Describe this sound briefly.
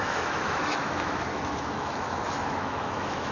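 Steady rushing noise of road traffic, with a low hum underneath.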